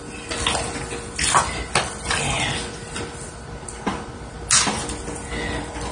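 A spatula stirring thick hot process soap paste in a crock-pot: soft, irregular scraping and squishing, with one sharp knock about four and a half seconds in.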